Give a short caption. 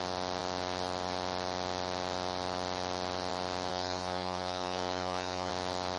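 High-voltage substation transformer humming.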